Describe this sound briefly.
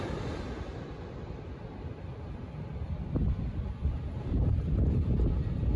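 Twin-engine jet airliner passing low overhead on approach to the runway.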